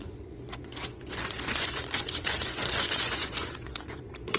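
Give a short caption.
Hard plastic toy pieces clicking and clattering as they are handled and dropped onto a plastic tray, with a clear plastic bag crinkling.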